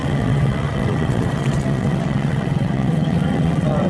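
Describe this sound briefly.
Steady roadside street noise: a constant low rumble of passing traffic.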